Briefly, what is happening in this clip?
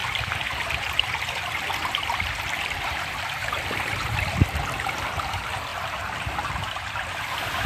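Shallow rocky creek babbling steadily over stones, with a few brief knocks.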